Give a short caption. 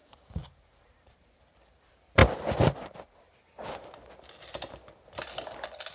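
Mavco Donald Duck Caballero wind-up toy running.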